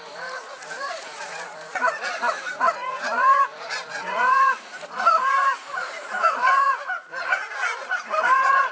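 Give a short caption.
A large flock of Canada geese honking in flight overhead: many short, arching honks overlapping almost without a break.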